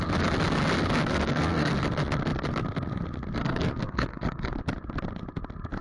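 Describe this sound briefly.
Dirt bike engine ridden on a dirt track.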